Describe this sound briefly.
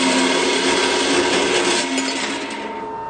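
Belt grinder running and grinding a small metal part.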